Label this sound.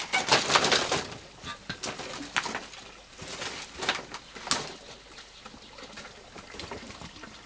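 rooster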